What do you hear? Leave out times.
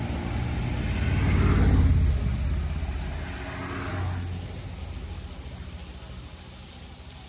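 Road traffic passing close by.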